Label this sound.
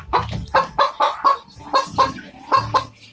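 chicken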